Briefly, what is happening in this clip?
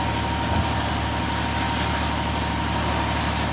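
Front-loader garbage truck's diesel engine running as the truck manoeuvres, with a steady high whine.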